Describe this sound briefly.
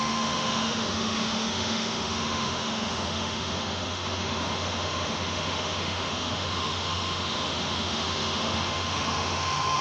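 Heavy Hitachi hydraulic excavators running steadily while digging and loading sand: a continuous diesel engine hum with a steady high whine over it.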